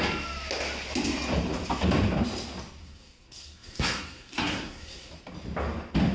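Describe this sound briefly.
A series of irregular knocks and thuds with some clatter.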